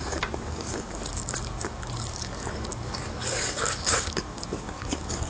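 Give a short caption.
Close-miked chewing of a mouthful of grilled chicken: soft, wet mouth clicks and smacks scattered throughout.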